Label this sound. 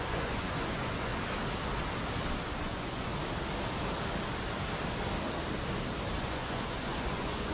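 running water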